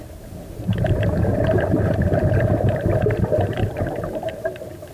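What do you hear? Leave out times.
Scuba diver's exhaled breath bubbling out of the regulator, heard underwater.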